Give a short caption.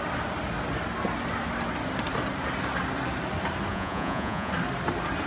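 Steady roadside background din of traffic noise with faint voices.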